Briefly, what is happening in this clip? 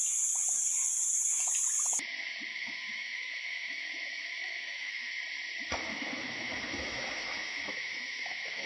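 Steady, high-pitched drone of tropical forest insects.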